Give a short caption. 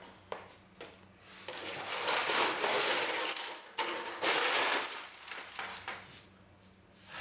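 A painted wooden sculpture of pallets and boards being smashed apart.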